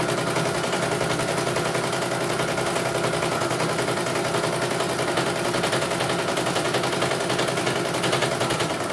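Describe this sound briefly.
CNY computerized embroidery machine stitching: a rapid, even run of needle strokes over the motor's steady hum, its pitch sagging briefly a few times as the hoop is moved. The machine is running a design normally, with no fault to be heard.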